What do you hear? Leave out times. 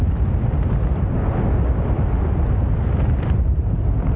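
Wind buffeting the microphone of a helmet-mounted 360 camera during parachute canopy flight: a steady low rumble.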